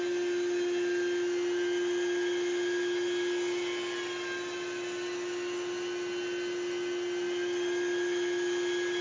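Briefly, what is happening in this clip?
Rotary carpet-cleaning extraction machine running steadily: a motor whine under a higher suction tone.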